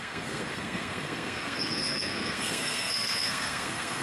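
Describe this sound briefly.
NS 20 'Kameel' diesel railcar rolling slowly past, its running noise building.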